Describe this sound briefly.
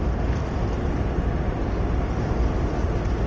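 Steady wind noise on the microphone over a deep low rumble, with a faint steady machinery hum, as on the open deck of a ship.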